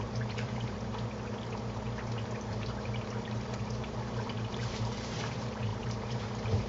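Potato chunks frying in hot oil in a pan: a steady sizzle with many small crackles and pops, over a steady low hum.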